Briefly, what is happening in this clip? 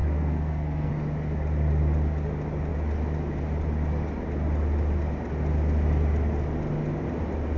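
Passenger coaches of a train rolling past at a platform: a loud, steady low rumble that swells and dips.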